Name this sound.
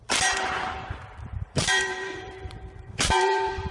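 pistol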